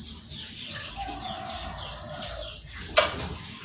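Washing at a kitchen sink: water splashing and sloshing in a plastic basin, with one sharp knock about three seconds in.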